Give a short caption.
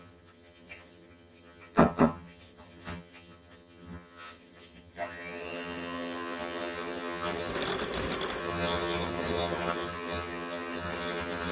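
A few sharp clicks.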